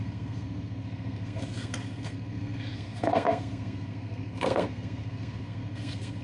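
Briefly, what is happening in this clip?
Small household items and toys being picked up, sorted and set down.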